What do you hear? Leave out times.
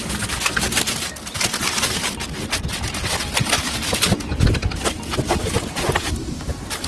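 Irregular knocks, taps and clatter of PVC fascia boards being handled on timber rafters and scaffold boards.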